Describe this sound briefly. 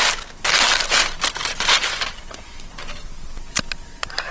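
Aluminium foil crinkling and tearing as a foil packet is peeled open.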